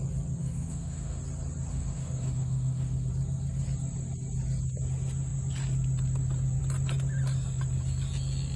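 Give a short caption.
Insects, such as crickets, trilling steadily at a high pitch over a steady low hum.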